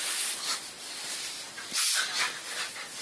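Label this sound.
dogs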